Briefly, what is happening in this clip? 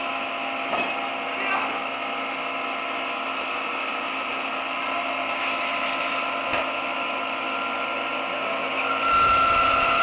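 Small machine tool running with a steady whine while it cuts an aluminium workpiece clamped in a vise.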